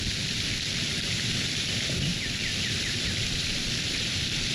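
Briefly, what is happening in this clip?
Steady outdoor background hiss and low rumble.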